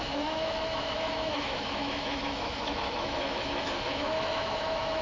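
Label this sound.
laser engraver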